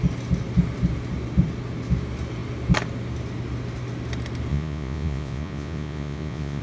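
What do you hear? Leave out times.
Small metal lock parts and tools clicking and rattling in the hands, in scattered clusters.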